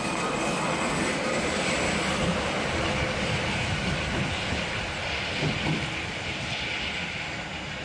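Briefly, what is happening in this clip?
Merseyrail Stadler Class 777 electric multiple unit moving through the station.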